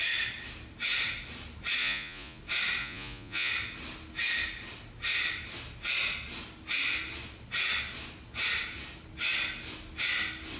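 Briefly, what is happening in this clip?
Kapalabhati breathing.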